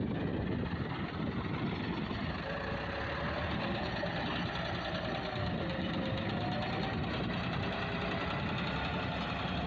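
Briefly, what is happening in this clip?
Massey Ferguson 375 tractor's diesel engine running steadily under heavy load as it pulls a trolley heaped with sand.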